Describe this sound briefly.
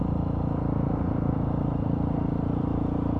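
Motorcycle engine running while riding, its pitch shifting several times with changes of speed.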